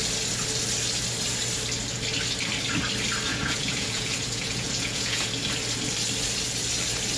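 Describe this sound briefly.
Kitchen faucet running steadily into a stainless steel sink, the stream splashing over hands and leaves as turnip greens and kale are rinsed under it.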